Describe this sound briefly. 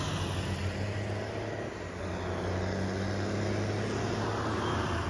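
Large diesel farm tractors driving past one after another, with some cars among them, on a wet road. The engines hum steadily under a constant hiss of tyres, and the pitch falls as each vehicle goes by.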